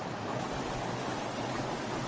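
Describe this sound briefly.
Mountain stream rushing over rocks.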